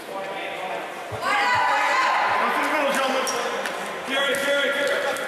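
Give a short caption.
Players and bench shouting in a large, echoing indoor rink. Scattered sharp knocks and slams from broomball play run through it: brooms striking the ball, and the ball or players hitting the boards.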